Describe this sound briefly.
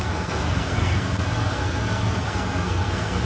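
A steady low mechanical hum, unchanging throughout.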